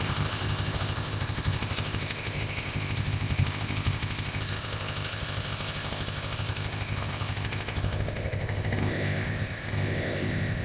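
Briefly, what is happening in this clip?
Honda Rebel 250's single-cylinder engine idling steadily through its stock exhaust.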